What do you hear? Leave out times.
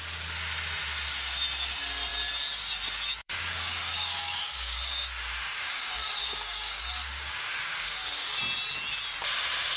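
Handheld electric angle grinder with a red abrasive disc grinding a leaf-spring steel knife blade, a steady loud grinding whine.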